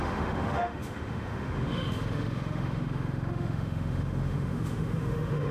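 Motorbike engine running steadily close by, with a brief dip in level about half a second in.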